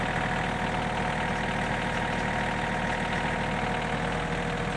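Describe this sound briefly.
Portable bandsaw sawmill's gas engine running steadily.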